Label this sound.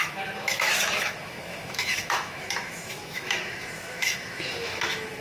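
spoon stirring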